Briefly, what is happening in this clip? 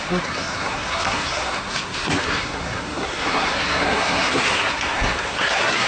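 Legs wading through shallow seawater, splashing and sloshing in repeated bursts.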